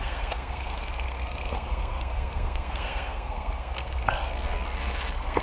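Spinning reel being wound against a hooked carp, its gears whirring and clicking, with a steady low rumble underneath and a couple of sharp clicks about four and a half and five and a half seconds in.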